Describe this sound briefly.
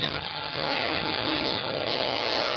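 Autocross cars racing on a dirt circuit, several engines revving hard, rising and falling in pitch as the drivers accelerate and lift through the corners.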